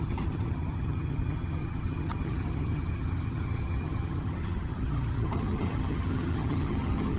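Rusich articulated metro train running, a steady low rumble with a few light wheel clicks, growing louder near the end.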